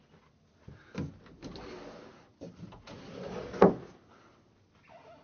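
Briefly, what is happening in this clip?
Bifold closet doors being pulled open: a click.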